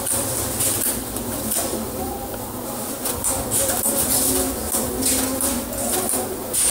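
A small kitchen knife cutting eggplant held in the hand, a cube at a time: faint, irregular clicks as the blade snicks through, with a short lull near the middle.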